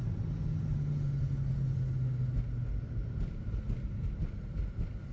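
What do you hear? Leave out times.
Infiniti G-series sedan's V6 engine heard from inside the cabin while driving.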